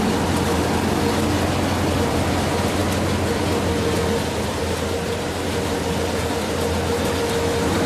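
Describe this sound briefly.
Small tractor-drawn corn harvester working through standing corn: the tractor engine and the machine's picking rollers and stalk chopper running steadily, a dense mechanical din with a constant hum.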